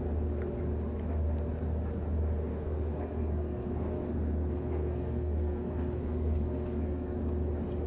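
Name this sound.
hum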